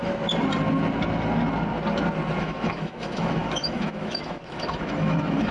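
Doosan DX55 excavator's diesel engine running with a steady hum, with irregular clanks and rattles from its tracks and work gear as it manoeuvres.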